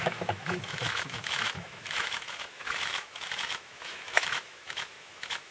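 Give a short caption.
Leaves and twigs rustling, with irregular sharp clicks and snaps scattered through.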